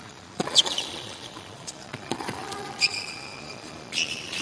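Tennis rally on a hard court: a ball struck back and forth with rackets, giving several sharp hits and bounces, with short high squeaks in between.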